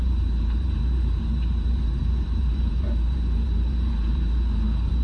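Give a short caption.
Steady low electrical hum with a thin high whine from the old tape's playback.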